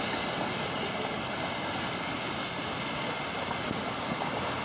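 Steady hiss of water around paddled kayaks on calm sea water, with a few faint ticks and drips from the paddles.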